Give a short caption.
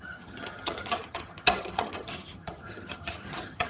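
Scattered light clicks, taps and scrapes of a screwdriver and small metal parts being handled at a headlight's retaining ring and mounting bucket.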